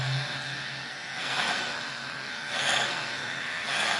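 Electric hair clippers buzzing steadily as they shave off a thick beard. Three times the sound swells into a brief rasp as the blades are dabbed into the hair.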